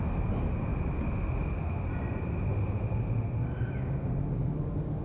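Steady urban traffic noise: a low rumble with a faint steady high whine, and a couple of short falling squeals near the end.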